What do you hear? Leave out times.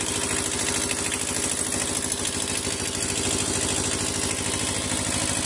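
Kubota compact tractor's diesel engine, freshly started after a fuel filter housing repair.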